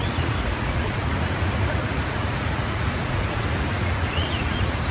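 Forest ambience: a steady rushing background noise, with a small bird chirping faintly twice, once near the start and again about four and a half seconds in.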